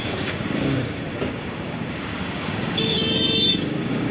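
Road and traffic noise from a motorcycle ride, with a vehicle horn honking once about three seconds in, lasting under a second.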